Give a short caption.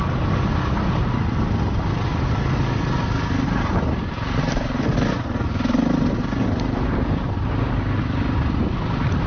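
Off-road motorcycle engine running as it rides a rocky trail, its pitch rising and falling with the throttle.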